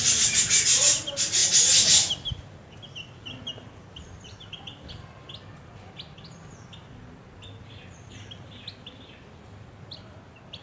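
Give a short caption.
Young chicks peeping in short, high chirps, repeated throughout.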